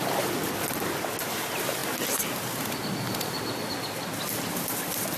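Steady hiss of a small stream running over rocks, with scattered light rustles and snaps of grass and dry twigs, and a faint, thin high note for about a second and a half midway.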